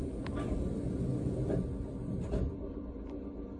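Streetcar doors closing: a hiss of compressed air runs for nearly three seconds, with a couple of clicks, and stops sharply with a thud as the doors shut. The tram's steady low hum runs beneath.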